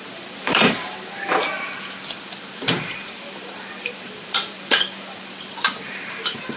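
Handling noise from small plastic items being put into a cloth pouch: scattered clicks and knocks, with one louder thump about half a second in.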